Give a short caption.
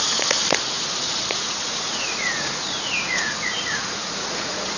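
A steady high, insect-like hiss, typical of a distant chorus of insects.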